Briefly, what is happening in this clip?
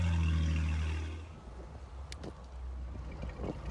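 4x4 Jeep engine pulling steadily under load as it crawls an off-road trail.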